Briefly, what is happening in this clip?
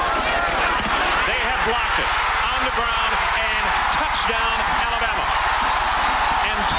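Large stadium crowd cheering and shouting, a dense steady din of many voices.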